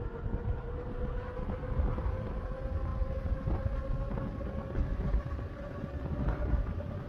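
Electric bike motor whining steadily while riding, its pitch slowly rising, over wind rumbling on the microphone. A louder rush of wind noise comes near the end.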